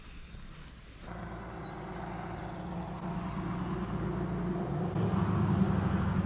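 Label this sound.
vehicle engine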